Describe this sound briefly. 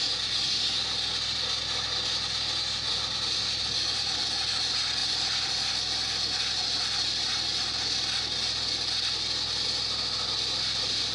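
Dustless (wet abrasive) blasting nozzle spraying a water-and-grit slurry against a boat hull to strip its paint: a loud, steady, high hiss, over a low, steady engine hum.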